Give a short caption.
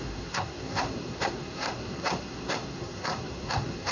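Fine-tip Micron 08 ink pen hatching light shading strokes on paper.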